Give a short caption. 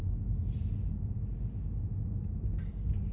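Car driving slowly, heard from inside the cabin: a steady low road and engine rumble, with a few faint brief noises over it.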